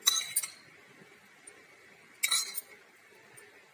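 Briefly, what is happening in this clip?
Metal spoon clinking against a ceramic plate and a small pan while spooning tempering over dhokla.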